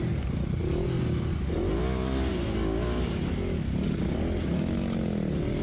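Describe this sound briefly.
Dirt bike engine revving up and down again and again.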